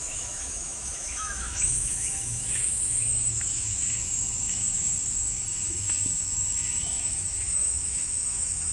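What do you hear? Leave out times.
A steady high-pitched drone of cicadas singing in the trees, the summer insect chorus, with short bird calls scattered through it.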